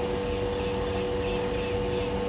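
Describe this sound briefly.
Insect chorus: a steady, high-pitched trill, over a steady low hum made of several constant tones.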